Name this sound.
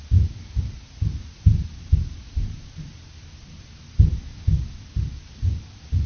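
thumps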